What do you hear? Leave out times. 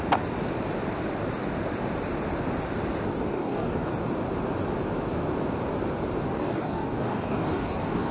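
Steady rushing rumble of wind on the microphone.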